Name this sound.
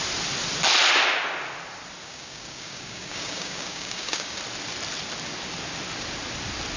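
gunshot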